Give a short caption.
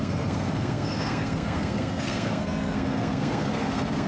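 Steady engine drone, mixed with street noise.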